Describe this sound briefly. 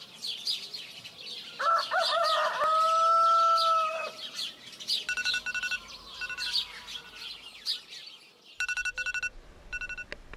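Small birds chirping.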